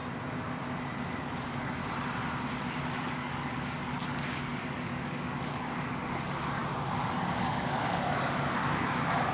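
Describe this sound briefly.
Case 220 tractor and AVR Spirit 9200 onion harvester at work.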